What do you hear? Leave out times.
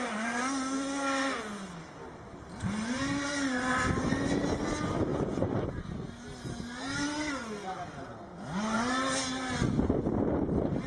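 Small two-stroke petrol engine of a 1/5-scale RC touring car, revved up and let off again and again as it is driven around the track, a whine that rises and falls about a dozen times.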